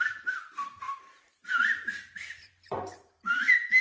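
A person whistling short, wavering notes in several brief phrases, with a single knock about three seconds in.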